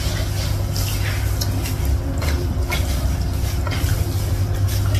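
Close-up eating sounds: fingers gathering wet rice and sauce from a plate, then chewing, heard as a scatter of short wet clicks and smacks. A steady low hum runs underneath.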